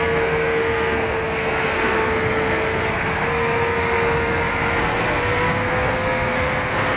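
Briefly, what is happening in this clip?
Onboard audio from an AtomRC Penguin FPV plane in flight: the tone of its electric motors and propellers over a steady rush of wind.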